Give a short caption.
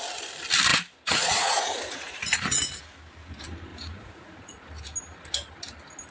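Electric impact driver running in several short bursts, spinning out the bolts of a Yamaha R15 V2 clutch cover.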